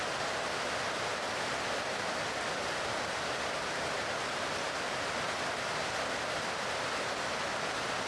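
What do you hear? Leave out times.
Heavy rain falling steadily: a dense, even hiss that does not change.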